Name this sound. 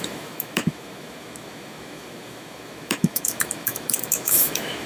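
computer mouse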